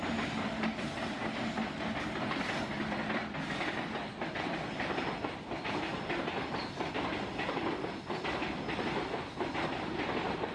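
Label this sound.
freight train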